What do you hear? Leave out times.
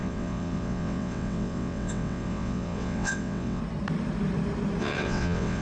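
Kitchen handling sounds: scattered clinks and taps over a low steady hum.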